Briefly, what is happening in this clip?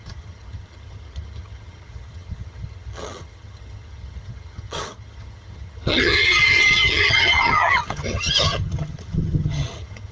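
Wild stallion's battle scream.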